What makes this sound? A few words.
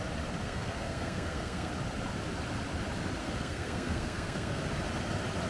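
water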